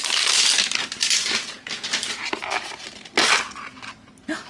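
Thin plastic wrapper crinkling and tearing as it is peeled off a small plastic blind-box case, then a few sharp clicks near the end as the case is opened.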